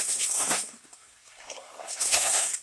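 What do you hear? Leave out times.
Bucketfuls of river water thrown by hand onto gravel and a gold sluice carpet, washing the gold-bearing material.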